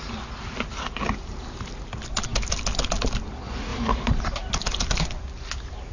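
Two quick runs of sharp clicking and tapping, each about a second long, one near the middle and one toward the end.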